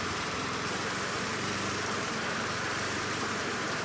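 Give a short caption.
Honda HRN216 lawn mower's single-cylinder four-stroke engine running steadily just after being pull-started, driving the mower forward on its self-propel with a newly replaced drive belt.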